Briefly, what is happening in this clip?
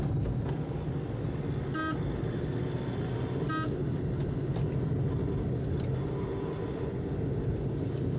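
Steady engine and road noise heard from inside a moving car.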